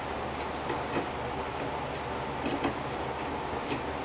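A few light clicks and taps as glass tubes are handled in a fluorescent lamp fixture, over a steady low hum.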